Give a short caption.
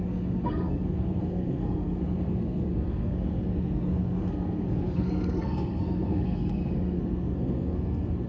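Jet airliner cabin noise beside the wing-mounted turbofan engine during the climb: a loud, steady roar with a steady low hum underneath.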